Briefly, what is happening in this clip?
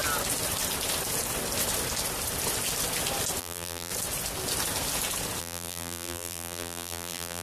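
Steady rain falling on garden foliage and trees: an even, dense hiss with many separate drop ticks on the leaves.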